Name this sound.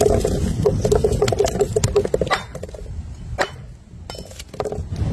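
kitchen knife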